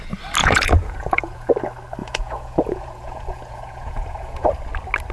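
Splash as a GoPro goes under the surface of a swimming pool about half a second in, then muffled underwater sound through its housing: a low steady hum with scattered clicks and pops.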